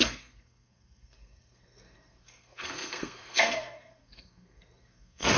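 A few short scraping and rustling sounds from a thin wire being worked into the steel frame of a combine header. The loudest comes near the end.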